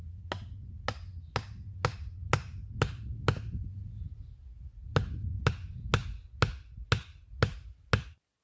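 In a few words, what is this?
chopping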